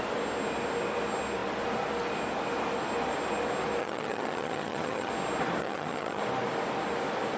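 Steady hum of a Metrowagonmash 81-775/776/777 'Moscow-2020' metro train standing at the platform with its doors open and its onboard equipment running, with a couple of faint steady whining tones.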